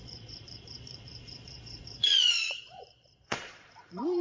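A handheld aerial firework launching with a sudden, brief high whistle about two seconds in, then a single sharp bang about a second later as it bursts overhead. Crickets chirp faintly underneath.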